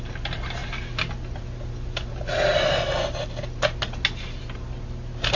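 Fiskars sliding paper trimmer cutting a strip off a sheet of paper: the blade carriage runs along the rail in one stroke about two and a half seconds in. Sharp clicks and taps come from the trimmer and the paper being positioned before and after the cut.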